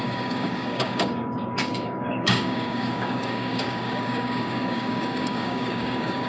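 Snack vending machine's delivery mechanism motor running with a steady whir, punctuated by several sharp clacks in the first few seconds, the loudest about two and a half seconds in, and another near the end. The machine is malfunctioning, shuttling left and right without dispensing.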